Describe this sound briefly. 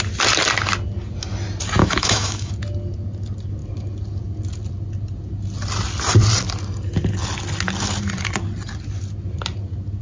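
Plastic and foil food packaging crinkling and rustling in handling, in several bursts.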